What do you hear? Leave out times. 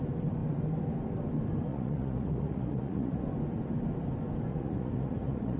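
Airliner cabin noise at cruise beside a wing-mounted turbofan engine: a steady, deep rush of engine and airflow with a faint steady hum. A couple of faint clicks come late on.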